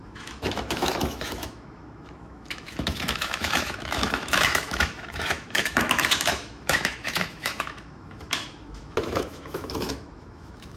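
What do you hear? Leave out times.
Hands handling plastic toy track pieces and packaging: irregular clicking and clattering with bits of rustle.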